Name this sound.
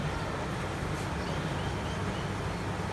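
parakeet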